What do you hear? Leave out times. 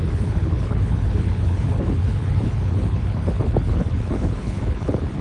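Car ferry under way: a steady low rumble of engines and churning wake, heavily buffeted by wind on the microphone.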